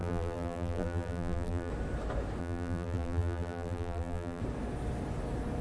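John Deere 345 excavator's diesel engine running steadily under digging load, heard from inside the cab, with a faint steady whine riding over the low drone.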